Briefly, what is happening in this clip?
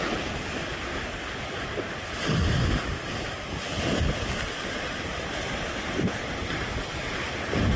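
Lake Michigan waves breaking and washing over a concrete breakwater and shore slabs.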